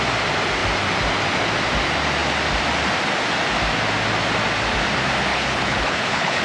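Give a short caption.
Gullfoss waterfall rushing: a loud, steady, even wash of falling water.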